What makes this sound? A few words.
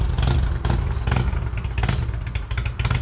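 motorcycle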